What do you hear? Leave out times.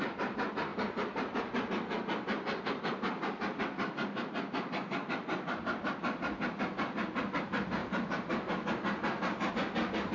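Steam locomotive hauling a passenger train, its exhaust beating hard in quick, even succession.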